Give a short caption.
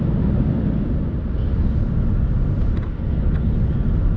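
Cabin noise aboard an Airbus A380 on final approach: a steady low rumble of engines and airflow with a thin hiss on top.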